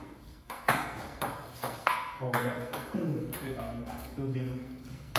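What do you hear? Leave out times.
Table tennis rallies: the ball clicks back and forth off the paddles and the wooden tabletop in several runs of quick hits, with short pauses between points.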